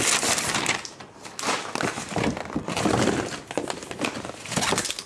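Paper shopping bag rustling and crinkling as it is handled and unpacked, in several crackling bursts.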